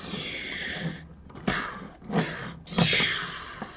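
A person's breathy hissing exhalations through mouth and nose: two longer breaths, each fading out, with short puffs between them.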